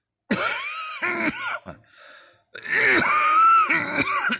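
A man's wheezing coughing fit in two bouts, the second longer and louder. He puts the constant coughing down to his sarcoidosis, which affects his lungs.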